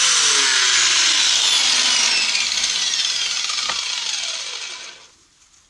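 An electric motor switched off and spinning down: its whine and hiss fall steadily in pitch and fade, with a small click about four seconds in, and it stops about five seconds in.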